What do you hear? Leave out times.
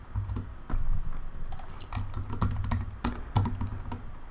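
Typing on a computer keyboard: an uneven run of key clicks.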